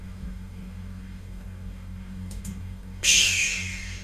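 A man's long breath blown out through pursed lips, a hissing sigh that starts about three seconds in and fades off. Before it come a couple of faint clicks, over a steady low hum.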